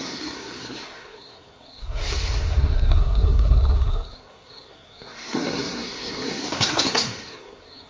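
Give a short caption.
Snoring.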